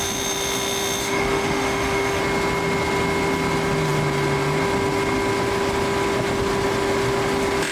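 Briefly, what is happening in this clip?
Bay-Lynx Ultralite volumetric concrete mixer running as it pours concrete down its chute. The truck engine drives the mixer through the rear engine power take-off.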